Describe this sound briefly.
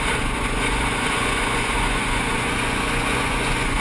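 ATV engine running steadily while riding, with wind and tyre noise over a gravel road.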